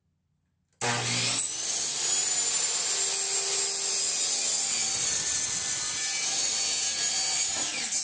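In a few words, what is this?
power saw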